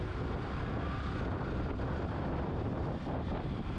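Wind noise buffeting the microphone on a moving Yamaha sport motorcycle, with the bike's engine running underneath.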